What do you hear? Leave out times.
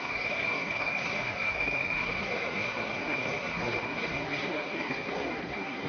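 Moscow metro 81-765 "Moskva" train at an underground platform.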